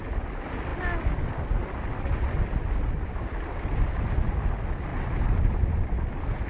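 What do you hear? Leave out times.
Floodwater rushing through a rocky gorge as a steady noise of churning rapids, with wind rumbling on the microphone.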